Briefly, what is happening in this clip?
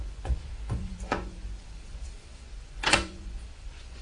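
Scattered light clicks and knocks from the cast-iron apron and handles of a 1941 South Bend lathe as it is wiped down with a rag.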